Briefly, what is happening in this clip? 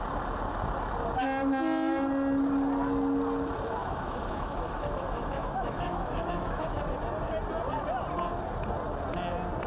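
Fire trucks in a parade rolling slowly past with engines running, over steady crowd chatter.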